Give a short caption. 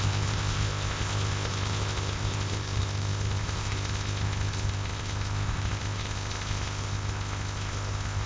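Ferguson TE20 tractor's four-cylinder engine running steadily under load as it pulls a mounted plough.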